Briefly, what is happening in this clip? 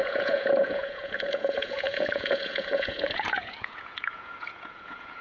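Sea water heard from under the surface, muffled.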